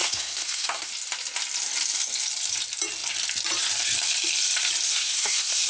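Chunks of smoked bacon sizzling and crackling in hot oil in an enamelled saucepan as their fat renders, with potato pieces dropped in and stirred with a spoon. The sizzling grows louder about halfway through.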